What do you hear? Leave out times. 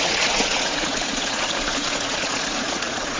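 Dirty carpet-cleaning wastewater gushing steadily out of a hose into a plastic tote and splashing onto a layer of foam.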